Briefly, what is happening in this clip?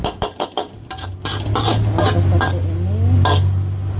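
Metal spatula scraping and knocking against a metal wok while stirring diced squid and vegetables.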